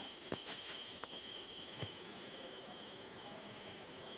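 Steady high-pitched chirring of insects in the background, with a couple of faint clicks about half a second and just over a second in.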